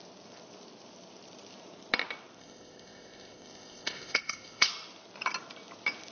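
Sliced onions and garlic sizzling steadily in hot oil in a pan. Several sharp clinks of utensils against glass bowls break in: one about two seconds in, and a cluster in the second half.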